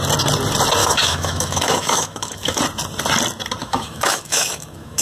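Cardboard medicine carton and its foil blister pack being handled: irregular crinkling and sharp clicks, with a short pause near the end.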